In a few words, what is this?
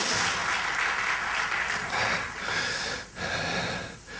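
breathing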